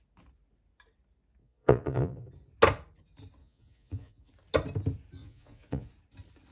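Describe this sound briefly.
Irregular knocks and thumps of food-preparation work on a kitchen surface.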